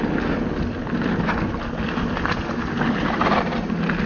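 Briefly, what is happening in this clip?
Merida eOne-Sixty 800 electric mountain bike riding fast down a gravel dirt trail: tyres crunching over loose gravel and the bike rattling over bumps, with a few sharper knocks, and wind buffeting the microphone.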